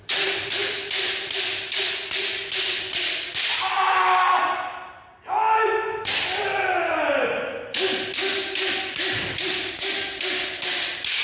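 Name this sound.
shinai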